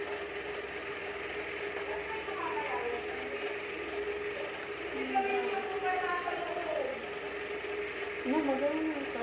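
A steady mid-pitched hum over a soft hiss, with faint voices talking in the background.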